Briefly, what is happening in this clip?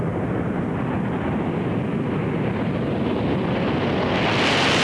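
Military jet engines running loud, in several edited takes that change abruptly.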